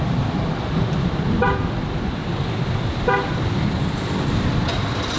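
A car's engine running with a steady low rumble, and two short car-horn beeps, one about one and a half seconds in and one about three seconds in.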